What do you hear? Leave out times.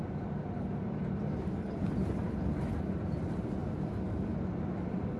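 Nissan Diesel ADG-RA273MAN city bus on the move, heard from inside the cabin: its diesel engine and running gear make a steady low hum that holds level throughout.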